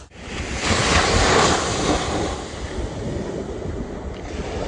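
Ocean surf breaking and washing up a sandy beach, with wind buffeting the microphone. A wave swells in about a second in, after a brief dropout in the sound just after the start.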